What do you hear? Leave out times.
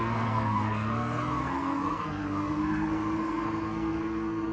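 Drift car engines revving hard, pitch climbing and dropping again and again, with tyres squealing as the cars slide.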